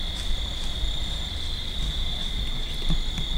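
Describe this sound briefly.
Steady high-pitched insect chorus of crickets calling without a break over a low rumble.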